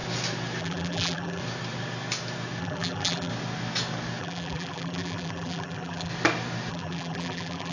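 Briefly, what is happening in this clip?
A steady low electrical hum over a faint hiss.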